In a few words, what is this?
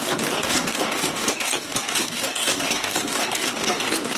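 stationary engine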